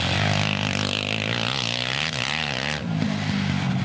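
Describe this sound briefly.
Quad ATV engines revving up and down as they are ridden hard, the pitch rising and falling again and again.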